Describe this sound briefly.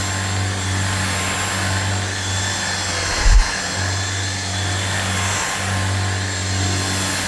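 Dyson V6 cordless vacuum running with its mini motorised brush tool over upholstery fabric: a steady motor whine and airflow rush with high steady tones, broken by a couple of brief knocks.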